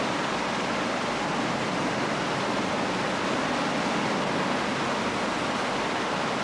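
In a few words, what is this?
background noise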